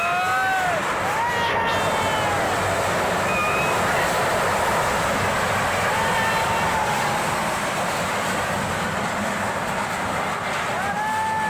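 A fast-flowing, flooded river making a loud, steady rushing noise, with people's voices calling out over it several times.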